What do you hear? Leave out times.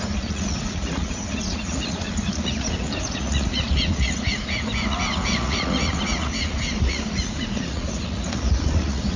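Outdoor ambience at a cattle pen.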